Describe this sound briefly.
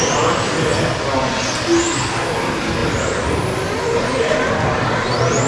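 Electric RC touring cars racing on an indoor carpet track: their brushless motors give short high whines that rise in pitch again and again as the cars accelerate, about a dozen times. The whines sit over a steady background of voices and hall noise.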